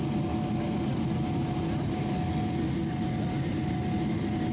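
Steady cabin noise inside a Boeing 777-300ER during descent: a deep, even rumble of the GE90 engines and airflow past the fuselage, with a steady hum held at one pitch.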